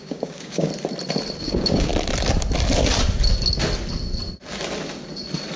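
Chihuahua's claws clicking and pattering on a tile floor as it runs and scrambles about playing with a toy, in quick irregular taps that are busiest through the middle.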